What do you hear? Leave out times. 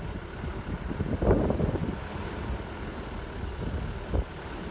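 A vehicle driving along a dirt track: steady low engine and tyre rumble.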